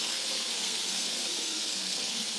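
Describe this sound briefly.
Hydraulic diamond wall saw cutting reinforced concrete: a loud, steady cutting hiss with a whine that wavers up and down in pitch.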